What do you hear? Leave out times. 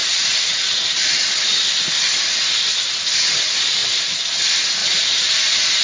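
Ruwac WS2320 heavy-duty industrial vacuum running, a loud, steady rushing hiss of suction as its hose sucks up small rock chips from a box.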